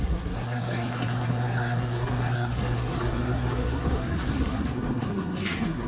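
Laundry machine running: a steady motor-and-pump hum with tones that shift in steps, and a few short hissy strokes in the last two seconds.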